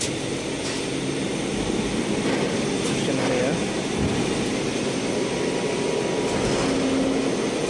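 PET bottle blowing machine running just after power-on: a steady fan noise from its preform heater, with a few sharp clicks.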